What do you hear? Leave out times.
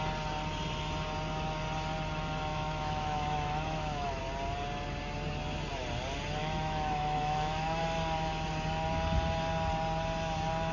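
Chainsaw running at high revs, its pitch sagging briefly several times and recovering as it takes load in the cut.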